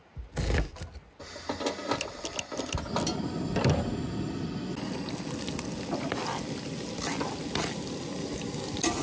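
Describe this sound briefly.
A santoku knife chopping onion and garlic on a plastic cutting board, in quick runs of sharp strokes.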